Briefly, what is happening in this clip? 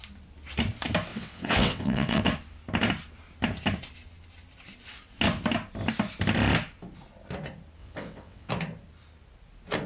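Irregular clicks, taps and knocks of a screwdriver working the terminal screws on an electric cooker's connection block, with cable being handled. The clatter comes in bursts with short quiet gaps between them.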